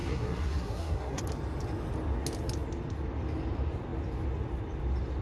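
Refrigeration gauge hoses being unscrewed from a heat pump's service valves: a few short, sharp metallic clicks over a steady low rumble.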